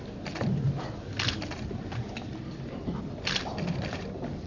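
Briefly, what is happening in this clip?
Paper documents being signed and handled at a table: a few short, sharp rustles and clicks, about five, over a faint room murmur.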